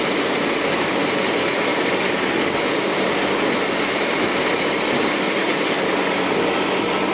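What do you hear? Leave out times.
Tractor-driven GROWI three-point PTO slurry mixer running steadily at full speed, churning liquid manure in an open pit; engine and driveline hum with a few steady tones over the constant rush of the stirred slurry.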